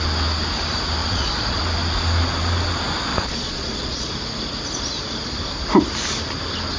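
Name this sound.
vending machine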